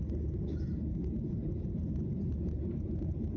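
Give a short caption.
Steady low rumble of a jet airliner's engines and airflow, heard inside the passenger cabin during the climb after takeoff.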